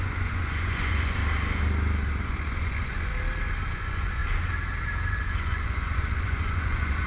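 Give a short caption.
Can-Am Outlander ATV engine running at low riding speed, with a steady low drone that rises and eases a few times with the throttle.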